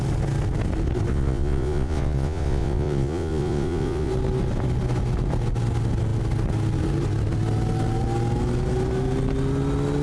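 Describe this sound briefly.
Kawasaki ZX-10R sport bike's inline-four engine running under way, with a steady rush of wind noise. Its pitch holds fairly even and sags a little.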